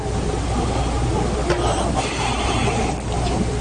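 A steady rushing hiss over a low hum, starting and cutting off abruptly.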